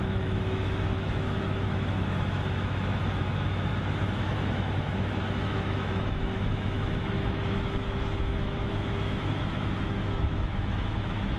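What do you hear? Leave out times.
Claas Jaguar 850 forage harvester running under load as it cuts and chops standing maize: a loud, steady engine drone with a constant hum and the rush of the crop through the chopper.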